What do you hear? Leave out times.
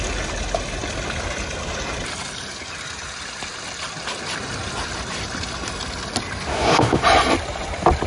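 Knife slicing eggplant into rounds on a wooden cutting board.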